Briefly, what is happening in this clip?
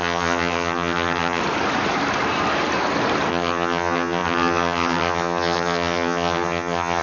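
Slow mixed freight train rolling across a long bridge: a steady rushing rumble of the cars' wheels on the rails, with a couple of faint clanks.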